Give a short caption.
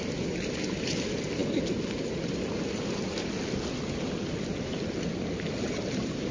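Steady rush of flowing water, even and unbroken throughout.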